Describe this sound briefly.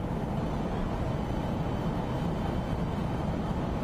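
Steady rush of wind and road noise at racing speed, picked up by a camera mounted on an electric racing motorcycle, with a faint steady high whine over it.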